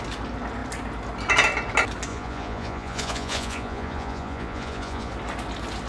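Metal kitchen utensils clinking and scraping on cookware over a steady hiss, with a louder ringing clatter about a second in.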